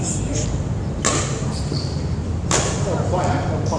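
Badminton racket strings smacking a shuttlecock twice, about a second and a half apart as a rally goes back and forth, each hit sharp and echoing in the hall.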